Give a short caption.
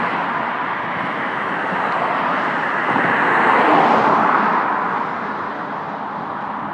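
Road traffic on a large bridge.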